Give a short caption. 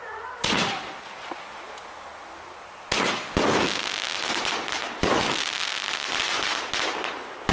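Oriental Fireworks 'Dark Thunder' 16-shot barrage cake firing.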